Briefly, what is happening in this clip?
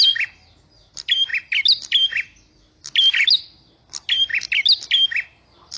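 Male bar-winged prinia (prenjak) calling to a female.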